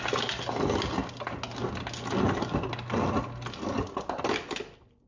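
Ice cubes dropping from the door ice dispenser of a Samsung RS27T5561SR side-by-side refrigerator and clattering into a plastic cup, with the dispenser's motor humming underneath. The clatter runs for about five seconds and then stops.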